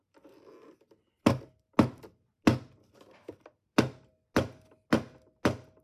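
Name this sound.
cassette player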